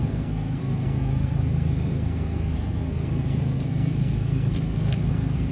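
Steady low machine hum, with a few faint clicks about four and a half seconds in.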